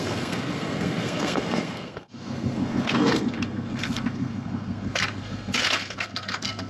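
Black plastic garbage bags rustling as they are handled, then, after a cut, a metal hand truck clattering and knocking as it is loaded into a vehicle, with the loudest knock about five and a half seconds in. A steady low hum runs underneath.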